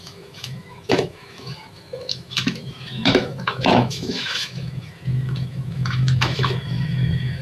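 Scissors snipping decorative adhesive tape and being handled on a tabletop: a few scattered sharp clicks, the loudest about three and a half seconds in. A low hum comes in about halfway.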